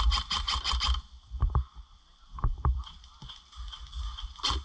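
Airsoft electric rifle firing on full auto, a rapid run of about eight shots a second that stops about a second in. A few single shots or clicks follow, and another full-auto burst starts near the end.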